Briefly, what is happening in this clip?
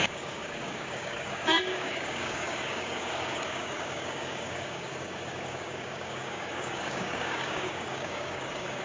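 Off-road jeep running steadily over a trail.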